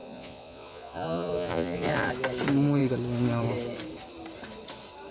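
Crickets chirping steadily in a high, evenly pulsing trill. People's voices talk in the background from about a second in until about four seconds in.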